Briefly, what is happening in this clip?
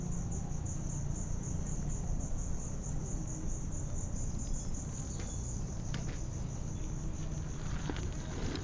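Insects chirring steadily at a high pitch, with metal knocks, a loud clattering rush and scraping as the dum lid comes off a large pot of biryani and a ladle turns the rice.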